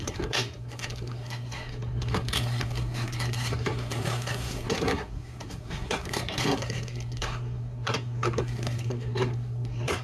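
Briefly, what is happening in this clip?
Plastic clicks, snaps and knocks from a Canon Pixma MG5520 printer's casing as its side-panel clips are pried loose with a thin tool and the printer is shifted about, scattered irregularly over a steady low hum.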